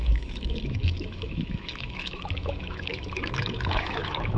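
Water noise picked up by a camera held underwater: a low rumble of moving water with scattered crackling and clicks, growing fuller and louder near the end.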